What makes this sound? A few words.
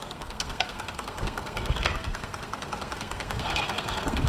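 wood lathe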